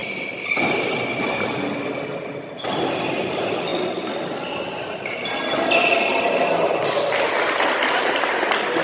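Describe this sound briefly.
Badminton rally in a sports hall.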